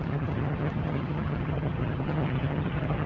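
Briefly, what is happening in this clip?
A loud, continuous rushing noise with a heavy low end.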